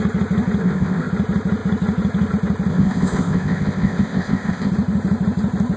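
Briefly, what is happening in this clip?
Cruiser motorcycle engine idling steadily, with an even, rapid low pulse and no revving.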